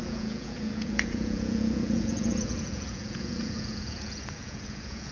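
A steady low engine-like rumble with a hum, swelling a little about two seconds in and then easing off.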